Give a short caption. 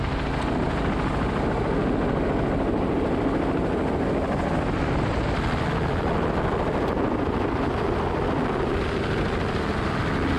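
Helicopter engine and rotor noise heard from on board, loud and steady with wind noise.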